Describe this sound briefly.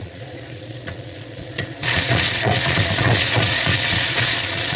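Zucchini sticks frying in oil in a nonstick pan, sizzling steadily while a plastic spatula stirs and scrapes them.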